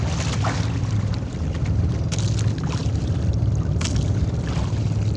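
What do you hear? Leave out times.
Small boat engine running steadily at a low pitch, with a few short scrapes and splashes as a handline is hauled in by hand.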